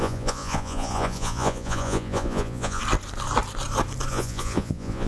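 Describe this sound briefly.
Soft, powdery white ice being bitten off a block and chewed.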